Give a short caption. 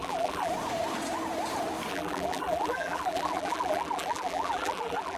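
Emergency vehicle siren warbling fast and steadily.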